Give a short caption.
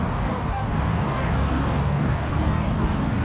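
Road traffic crossing a busy intersection: a steady mix of car, pickup and truck engines and tyre noise. Passing vehicles rise and fall throughout, over a constant low engine hum.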